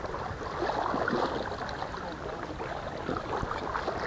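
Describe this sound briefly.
A person wading through shallow lake water, with irregular splashing and sloshing at each step.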